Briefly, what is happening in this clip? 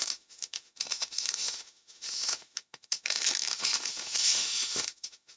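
Foil wrapper of a trading-card pack crinkling and tearing as it is ripped open and the cards pulled out.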